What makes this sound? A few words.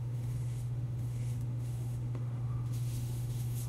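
safety razor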